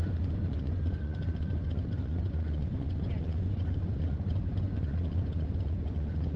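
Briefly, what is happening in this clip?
Harley-Davidson Dyna Low Rider's Evolution V-twin engine idling steadily at a stop.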